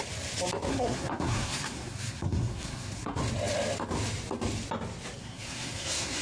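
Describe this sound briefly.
Butcher's heavy cleaver chopping goat meat on a wooden chopping block.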